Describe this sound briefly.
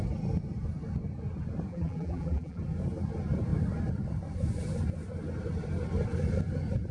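Steady low rumble of a ship's engines under way.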